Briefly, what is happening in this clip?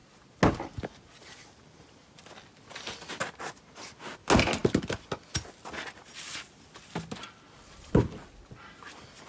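Long-handled splitting axe striking firewood rounds.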